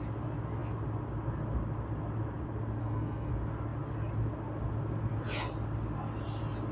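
A car being driven on the road: steady engine and road noise with a low hum, and a brief higher-pitched sound about five seconds in.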